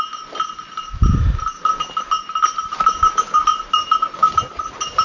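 A hunting dog's collar bell ringing in quick, uneven jingles as the dog moves through the undergrowth. The bell keeps sounding, so the dog is still moving and not on point. A short low thump comes about a second in.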